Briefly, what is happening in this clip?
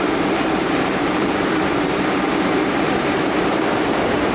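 NYC Subway R62A shuttle train pulling into the station and coming to a stop.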